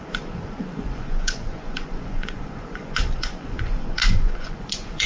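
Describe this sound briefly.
Small irregular metallic clicks and ticks of a small screwdriver working a screw into the crosswind cover of a Penn Spinfisher 750SSM spinning reel.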